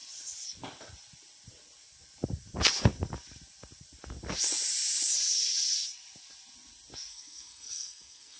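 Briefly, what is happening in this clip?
Small sharp clicks from handling the piercing tools and jewelry, over a steady hiss.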